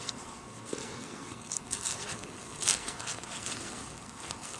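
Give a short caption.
A kitchen paper towel being torn by hand in irregular rips of varied length, with crumpling of the torn pieces.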